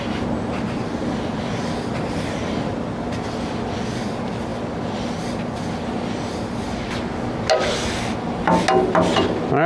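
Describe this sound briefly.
Metal tongs and spoon scraping and clicking on a hot rolled-steel griddle top as seasoning paste is spread across it with a towel, over a steady background hiss with a faint hum.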